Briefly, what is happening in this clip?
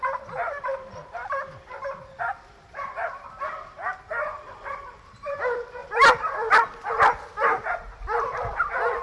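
A pack of hunting dogs baying and yelping on the trail of wild boar, many voices overlapping without a break.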